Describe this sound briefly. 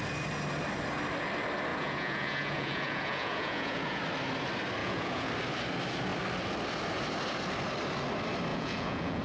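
Airbus A330 jet engines at takeoff thrust as the airliner lifts off and climbs away.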